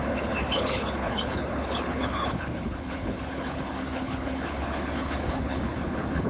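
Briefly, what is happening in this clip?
Zoomlion ZD160S-3 crawler bulldozer at work: its diesel engine runs steadily under load while the steel tracks clank and rattle.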